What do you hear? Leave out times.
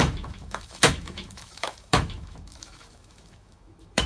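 Rotten wooden planks of an old railway carriage's wall being smashed out by hand, blow after blow from a long metal bar, each strike a sharp crack with splintering wood.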